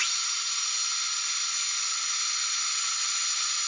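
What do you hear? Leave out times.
Milling machine running a small ball end mill through a shallow cut in cast iron with coolant flowing.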